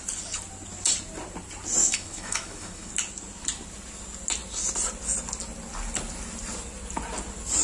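Close-up eating sounds of rice and chicken curry eaten by hand from a banana leaf: scattered wet mouth clicks and chewing, with fingers rubbing and tapping on the leaf, one sharper click a little under a second in.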